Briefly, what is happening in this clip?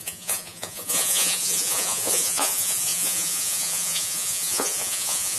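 Hot oil spattering with a wooden spoon clattering in a nonstick wok as fried chicken pieces are lifted out.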